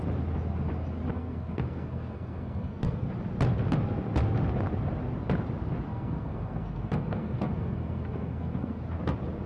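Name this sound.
fireworks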